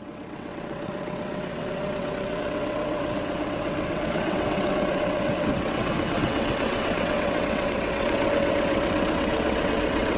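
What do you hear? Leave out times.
1995 JCB 217 Series 2 backhoe loader's diesel engine idling steadily.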